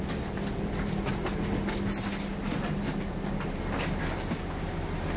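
Steady running drone of a moving vehicle with a low hum, a few faint clicks and a short high hiss about one and a half seconds in.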